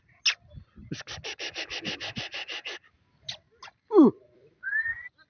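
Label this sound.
dog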